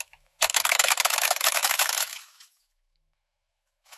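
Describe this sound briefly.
Toy model car, a silver Volkswagen Touareg scale model, cracking and crunching as a car tyre rolls over it and breaks it apart. Three bursts of crackling.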